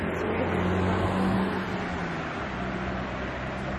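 Car engine running on the street, a steady low drone over road noise that shifts in pitch a couple of times.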